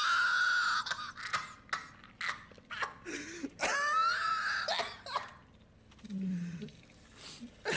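A man's high-pitched, wheezing laughter, out of control, in several long fits broken by gasping breaths.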